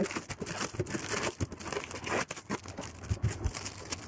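Shiny foil trading-card packets being peeled off a cardboard backboard held with double-sided tape and handled: irregular crinkling and rustling of the wrappers, with small clicks and taps.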